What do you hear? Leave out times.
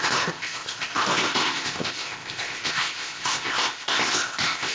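Paper envelope and papers rustling and crinkling as they are handled and pulled open, in irregular bursts with a few sharp clicks.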